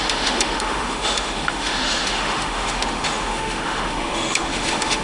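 A few isolated sharp metallic clicks and taps of hand tools and injector hold-down brackets being fitted on an engine, spread out over several seconds against a steady background hiss.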